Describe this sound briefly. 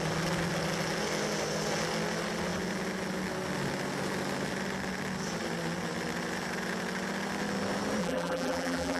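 Motors and propellers of a 6-inch FPV quadcopter whining steadily.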